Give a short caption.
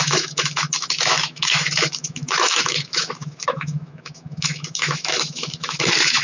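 Foil hockey-card pack wrapper crinkling and tearing as it is opened, in several bursts.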